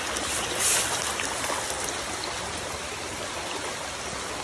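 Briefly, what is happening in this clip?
Small rain-swollen ditch stream of muddy runoff running and trickling over grass and stones, a steady rushing.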